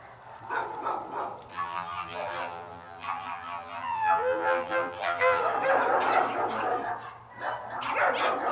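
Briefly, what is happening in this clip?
Dogs barking and yipping over and over, with a faint steady low hum underneath.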